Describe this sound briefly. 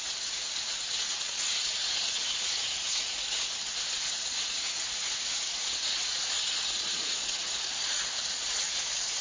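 Marinated chicken pieces sizzling steadily in a stainless steel frying pan over a gas flame as they are half-cooked, stirred with a spatula.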